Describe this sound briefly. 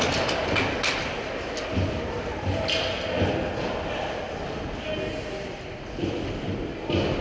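Youth ice hockey play in an echoing indoor rink: skates on ice and sticks and puck knocking, with a few sharp impacts standing out, and voices calling out across the rink.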